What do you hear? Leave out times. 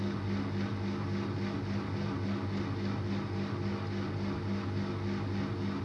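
Miele W 2597 front-loading washing machine running with a steady motor hum as the drum turns the wet cotton load, building up to an intermediate spin on a 75°C cottons wash.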